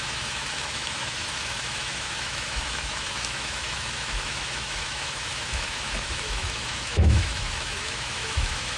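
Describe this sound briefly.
Chopped bottle-gourd skin, broccoli and peas frying in a pan, a steady sizzle throughout.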